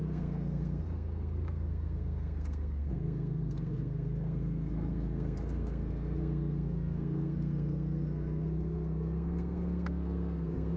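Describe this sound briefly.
Polaris RZR side-by-side's engine running at low trail speed, heard from inside the open cab.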